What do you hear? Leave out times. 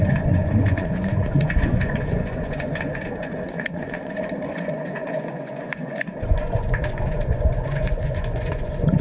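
Underwater sound on a scuba dive.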